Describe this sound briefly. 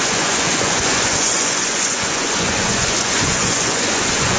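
River rapids rushing and splashing around a packraft, with wind and water buffeting the microphone and a deep rumble beneath.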